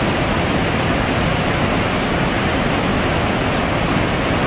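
The Parvati River rushing over boulders in whitewater rapids: a steady, unbroken rush of water.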